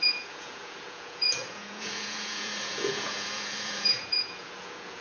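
Automatic tea and coffee vending machine: its keypad gives short high beeps as buttons are pressed, about four in all. From about one and a half seconds in, the machine runs with a steady hum and hiss for about two and a half seconds, then stops.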